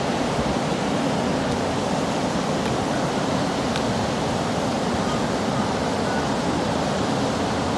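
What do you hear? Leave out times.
Steady rush of white water pouring over a dam spillway into the river.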